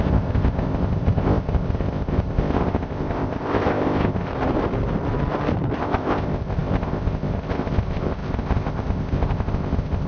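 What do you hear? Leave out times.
Heavy wind noise on a helmet-mounted camera microphone while riding a Kawasaki motorcycle at road speed, with the engine running faintly underneath.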